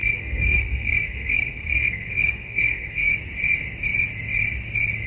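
Crickets chirping: one steady high-pitched trill that pulses about two to three times a second.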